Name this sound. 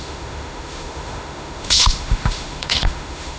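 camera handling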